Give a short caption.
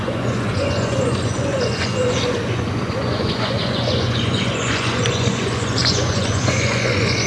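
Outdoor ambience: birds chirping, with faint voices of people in the distance.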